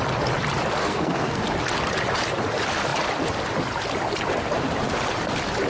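Steady rush of wind and sea water around a small boat, with a few light knocks and clicks.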